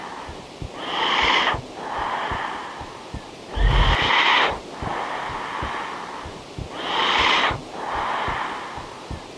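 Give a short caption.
A person's slow, heavy breathing, as of someone asleep.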